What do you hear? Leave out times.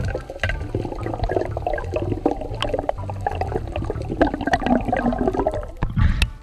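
Water rushing and bubbling around an underwater camera as a diver swims, full of small clicks.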